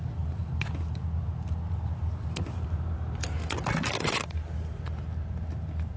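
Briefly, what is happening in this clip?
Scattered small clicks and scrapes of a pick or awl working at the red plastic centre lock in a Ford EEC-IV harness connector.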